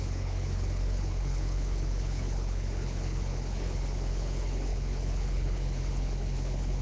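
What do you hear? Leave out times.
An engine idling steadily with a low, even hum, briefly dipping a few times.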